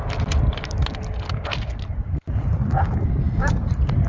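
Footsteps crunching on gravel and track ballast, with wind rumbling on the microphone; the sound cuts out for an instant about two and a half seconds in.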